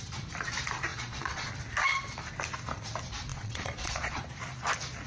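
A dog gives one short, high whimper about one and a half seconds in, amid scattered light clicks.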